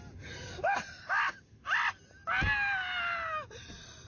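A man laughing hysterically and breathlessly: three short wheezing bursts, then one long high-pitched laugh that slowly falls in pitch. A thump comes about two and a half seconds in.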